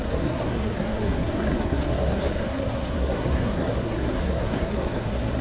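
Steady background hum and hiss with no distinct events: low-level room or recording noise.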